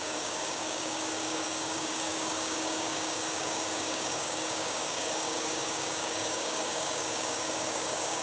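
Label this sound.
vacuum cleaner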